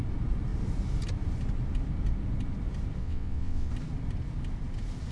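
Inside a moving Toyota car on a snowy road: a steady low rumble of the engine and tyres, with faint regular ticks about every two-thirds of a second.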